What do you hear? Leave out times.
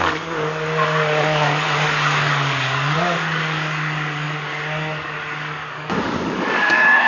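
Car engines running hard as cars pass at speed, in a series of short clips that cut off abruptly.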